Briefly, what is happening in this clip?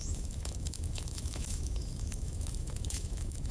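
Wood fire burning.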